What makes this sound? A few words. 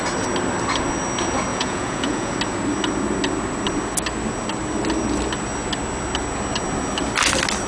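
wall clock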